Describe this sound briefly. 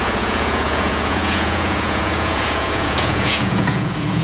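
A motor runs steadily while a hog carcass is hoisted off the floor by its hind legs on a rope.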